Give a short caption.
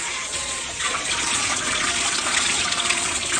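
Running tap water splashing onto snail meat as it is rinsed and rubbed by hand to wash off the slime.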